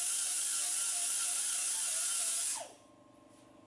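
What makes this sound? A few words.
power tool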